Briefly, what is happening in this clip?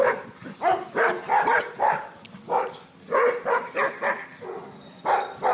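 Dog barking repeatedly during rough-and-tumble play, short sharp barks coming in three quick runs of several barks each.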